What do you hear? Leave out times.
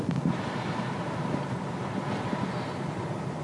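Car interior noise while driving.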